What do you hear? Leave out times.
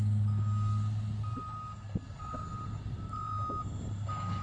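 Cat 950H wheel loader reversing.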